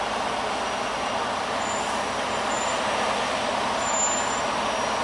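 Steady rushing noise inside a semi truck's cab as it rolls slowly.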